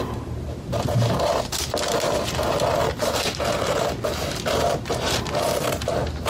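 Large dressmaker's shears cutting through a paper pattern: a faint run of short snips, starting about half a second in and coming irregularly, about one or two a second.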